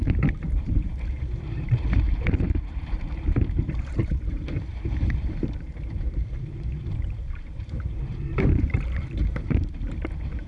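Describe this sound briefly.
Wind buffeting a deck-mounted camera's microphone over water rushing and slapping against a sailing dinghy's hull under sail in chop. There are frequent irregular thumps as the hull meets the waves.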